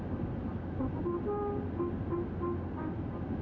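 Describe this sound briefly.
Steady road noise heard from inside a van's cabin while it drives on a wet highway: tyre hiss on the wet surface over a low engine rumble.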